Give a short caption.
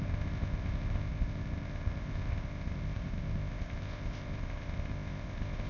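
Wind buffeting the microphone on open ice: a loud, steady low rumble with a faint, even hum underneath.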